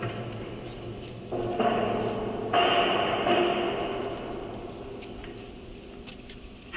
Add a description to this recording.
A collective improvisation for walking bridge and contact microphones. Produced during the workshop "Radical Listening" at the Fine Arts Faculty in Cuenca, Spain. Technical details: 2 C-series contact microphones.